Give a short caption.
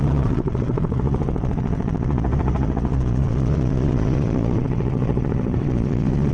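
Tour helicopter in steady cruise flight, heard from inside the cabin: a constant, loud low drone of engine and rotors that does not change.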